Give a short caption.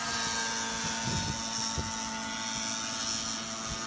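Radio-controlled model helicopter's engine and rotors running in flight, a steady whine whose pitch drifts slowly up and down.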